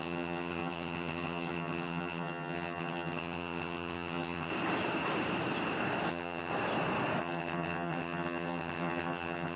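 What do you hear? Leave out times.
Boeing 757-200 freighter's twin Pratt & Whitney PW2040 turbofans at takeoff power.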